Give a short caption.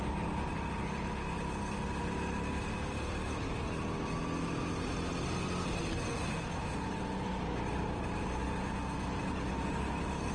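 Go-kart running at speed, heard from the driver's seat. A steady rumble with a whine that climbs in pitch as the kart accelerates and drops back as it slows for corners, several times over.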